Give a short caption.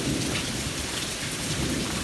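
Steady rain falling.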